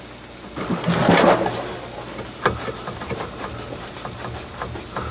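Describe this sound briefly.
Small metal fasteners being fitted by hand: scattered light clicks and rubbing as screws and nuts go through a steel mounting plate.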